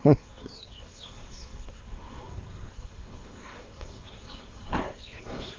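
Small birds chirping over and over, each note a short falling chirp.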